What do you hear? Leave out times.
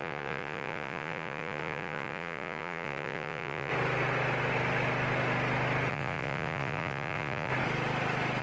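Mini rice milling machine (820 Pro huller-polisher) running steadily under load: a constant low machine drone with a dense hiss of grain moving through the mill and pouring from the outlet chute.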